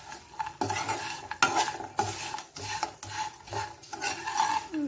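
Spatula stirring and scraping fried taro root (colocasia) slices around a nonstick frying pan in repeated strokes about every half second, with a light sizzle from the pan.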